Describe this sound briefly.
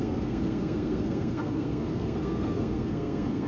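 Jet airliner cabin noise during the climb after takeoff: a steady low rumble of the engines and airflow, with faint steady whining tones above it.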